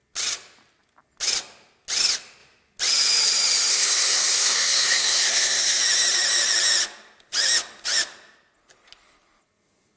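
Cordless drill-driver running in reverse to screw a left-hand-threaded connector into the end of an aluminium extrusion profile. It gives three short blips, then one long run of about four seconds, struggling under the load, then two short blips.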